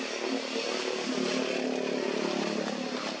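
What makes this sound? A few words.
engine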